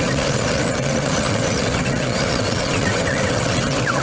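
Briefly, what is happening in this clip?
Steady rush and hum of flight noise inside the cockpit of a Grob G103 Twin Astir glider, with thin, wavering whistles that rise and fall several times over it.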